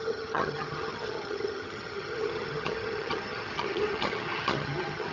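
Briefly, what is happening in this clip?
Wooden spoon knocking and scraping against a granite-coated frying pan while stirring raw ground beef: irregular taps.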